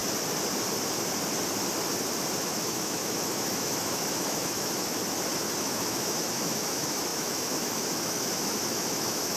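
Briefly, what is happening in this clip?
Mountain stream rushing steadily over boulders: an even, unbroken roar of flowing water with a strong high hiss.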